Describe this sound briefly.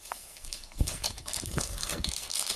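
Paper rustling and crinkling as a printed booklet manual and leaflets are handled and opened, in bouts with brief pauses.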